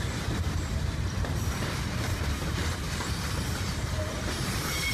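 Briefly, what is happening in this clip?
A train passing: a steady rumble of wheels on track.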